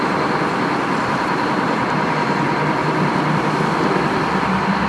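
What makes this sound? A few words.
tugboat engine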